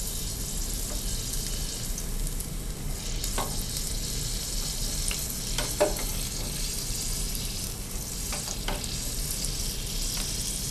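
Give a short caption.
All-beef skinless hot dog deep-frying in 375° oil in an electric countertop deep fryer.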